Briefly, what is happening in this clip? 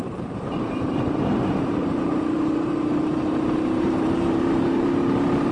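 Motorcycle engine running while riding on a road, with heavy wind and road noise on the onboard microphone.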